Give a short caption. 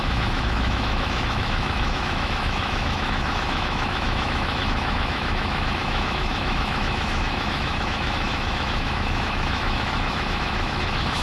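Level crossing warning alarm sounding steadily while the barriers are down, over a low rumble.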